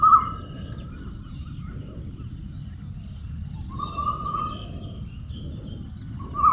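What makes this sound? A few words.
birds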